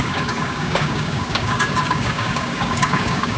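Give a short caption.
Hail falling: a faint steady patter with irregular sharp ticks of individual hailstones striking.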